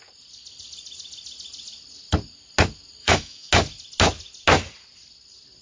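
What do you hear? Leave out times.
Hammer blows on wooden planks, in quick runs of about five to eight strikes with pauses between, the way boards are nailed together into a panel.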